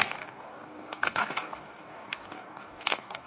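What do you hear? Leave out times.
Smouldering wood campfire crackling, with sharp pops and snaps in four short clusters over a faint steady hiss.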